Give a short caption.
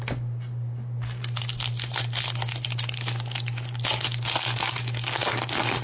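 Foil trading-card pack torn open by hand.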